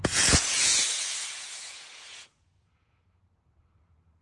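Estes Dark Silver model rocket launching on a C6-3 black-powder motor: a sharp crack as the motor ignites, then a loud hissing rush of thrust for about two seconds that fades as the rocket climbs away and stops suddenly.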